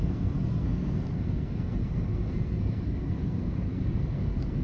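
Steady deep rumble inside the cabin of a Boeing 737-800 at a window seat beside the wing: its CFM56-7B turbofan engines and the rushing airflow, on approach to landing.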